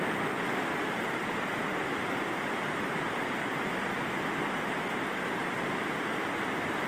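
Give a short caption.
Steady rain falling on the plastic-film roof of a greenhouse, heard from inside as an even, unbroken hiss.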